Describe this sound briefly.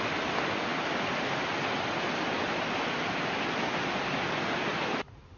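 Fast, turbulent milky mountain river rushing below a footbridge: a loud, steady wash of water noise.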